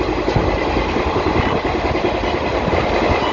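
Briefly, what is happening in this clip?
Doon Express passenger train running along the track: a steady noise of wheels on rails.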